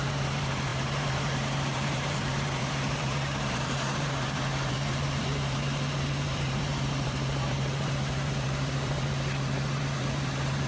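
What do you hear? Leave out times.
Helicopter in steady flight heard from inside the cabin: an unchanging drone of engine and rotor with a strong even low hum.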